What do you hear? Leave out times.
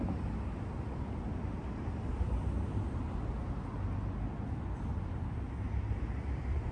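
Steady road traffic on a busy city avenue, the rumble of cars passing and rising and falling.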